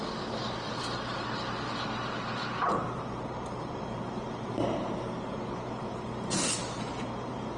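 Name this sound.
espresso machine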